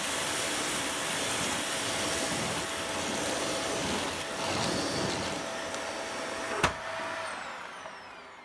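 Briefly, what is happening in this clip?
Dyson Light Ball upright vacuum cleaner running on a hard floor with a steady whine, sucking up a pile of loose debris through its Multi Floor head.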